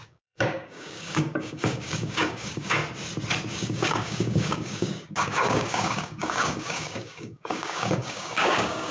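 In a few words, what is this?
hand plane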